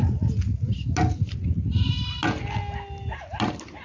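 Steel shovel blade striking and scraping dry, stony earth: four sharp strikes about a second and a quarter apart. Livestock bleat about halfway through.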